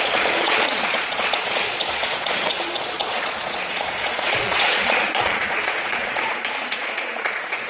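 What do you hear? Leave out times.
Audience applauding: many hands clapping in a dense, steady patter that slowly eases off.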